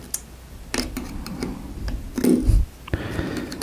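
A few small sharp clicks and ticks from a screwdriver tip prying at tiny U.FL antenna coax connectors on a circuit board, with the loudest click about two and a half seconds in, followed by a soft knock.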